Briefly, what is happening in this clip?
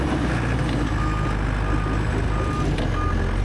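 John Deere crawler dozer's diesel engine running as the machine is driven.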